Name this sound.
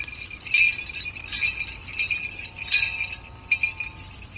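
dance bells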